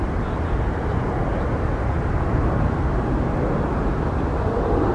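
Airbus A330-200's twin turbofan engines at climb power after takeoff, heard from the ground as a steady, low-pitched rumble that grows a little louder near the end.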